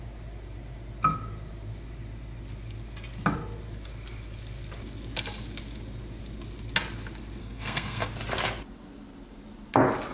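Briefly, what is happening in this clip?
A nonstick frying pan on a gas stove, with pan and utensil clatter and frying.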